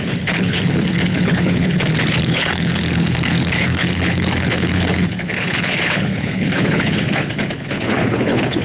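Medium tanks running: a steady low engine drone under a rough, crackling rush of noise, the drone fading about five and a half seconds in while the rushing noise goes on.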